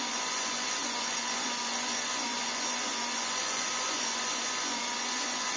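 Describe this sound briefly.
Bosch Universal stand mixer running steadily with a constant whine, its dough hook kneading a ball of soft pretzel dough.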